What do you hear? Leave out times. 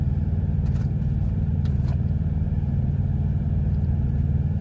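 Steady low drone of a truck's idling engine, with light clinking and scraping of a metal wire whisk mashing potatoes in a foil pan. A run of quick clicks comes late on.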